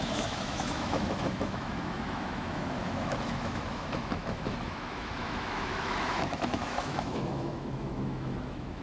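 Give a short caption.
Road traffic: cars passing one after another on a street, each rising and fading, over a low rumble.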